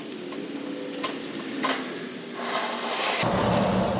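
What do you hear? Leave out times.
A Blackstone griddle on its wheeled steel cart: a few sharp metal clanks as it is handled and set down.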